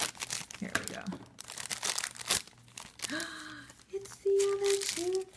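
A crinkly black foil blind-box bag crackling and tearing as it is cut open with scissors and pulled apart for about three seconds. After that, a woman's drawn-out wordless vocal sounds, like excited cooing, take over.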